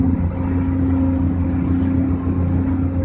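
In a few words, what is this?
excavator engine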